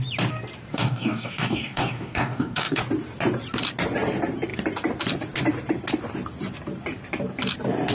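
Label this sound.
clicks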